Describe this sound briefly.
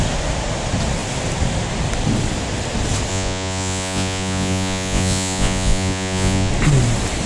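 Steady rushing, rain-like noise of water in a large indoor diving tank hall, with faint voices under it.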